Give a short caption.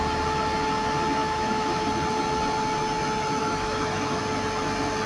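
Handheld heat embossing tool running steadily, a small fan motor's hum with a few constant tones over a hiss of air, not very loud, while it melts embossing powder.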